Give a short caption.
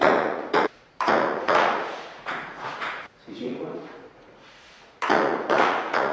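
Table tennis rallies.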